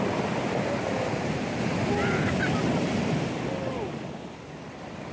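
Small waves breaking and washing in foam over a shore of rounded stones, the surf swelling and then falling away about four seconds in. Faint voices can be heard in the background.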